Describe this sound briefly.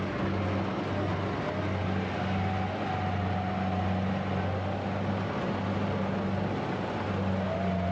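Kubota DC-70G combine harvester running steadily as it crawls on its tracks through soft, sticky paddy mud: a continuous engine hum with a wavering higher whine above it.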